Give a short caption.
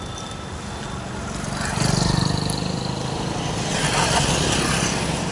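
Road traffic passing close by.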